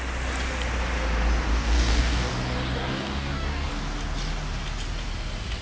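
Street traffic: a car passes close by, loudest about one and a half seconds in, its engine note climbing as it accelerates away, over a steady low rumble of traffic.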